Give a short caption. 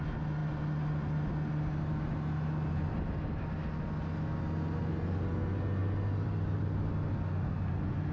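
Snowmobile engine running steadily while riding along a snow trail, heard up close from the rider's seat, with an even, unchanging hum.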